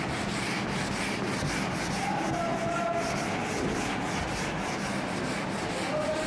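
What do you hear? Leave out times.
Whiteboard eraser scrubbed back and forth across a whiteboard, a steady run of repeated wiping strokes.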